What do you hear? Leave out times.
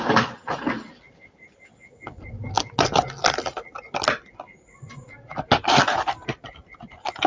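Cellophane shrink-wrap crinkling as it is torn off a trading-card hobby box.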